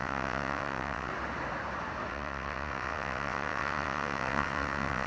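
Small ocean waves breaking and washing up the sand at the shoreline: a steady rushing noise, with one brief tick about four and a half seconds in.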